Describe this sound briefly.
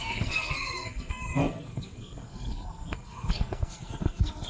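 Chickens clucking and calling in short, scattered calls.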